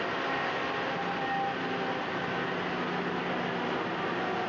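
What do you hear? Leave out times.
Axelson 39" x 108" heavy-duty engine lathe running at its top spindle speed of 555 RPM, a steady mechanical whir and rumble from its 25 HP main drive and geared headstock.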